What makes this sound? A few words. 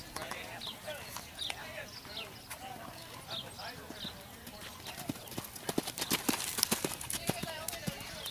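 horse hooves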